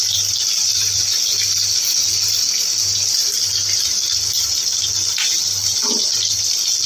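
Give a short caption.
Chicken pieces sizzling in their juices on a tawa (flat iron griddle) over a low flame, a steady hiss. Scattered short clicks and scrapes come from a slotted spatula turning the pieces on the pan.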